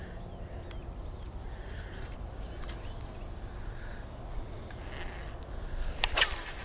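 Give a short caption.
Wind rumbling on the microphone, with fishing rod and reel handling noise.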